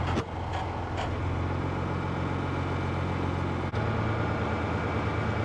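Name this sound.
engine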